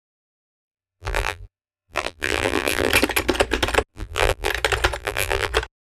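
Typing on a computer keyboard: a brief burst of key clicks about a second in, then a quick, steady run of keystrokes for about three and a half seconds that stops about a second before the end.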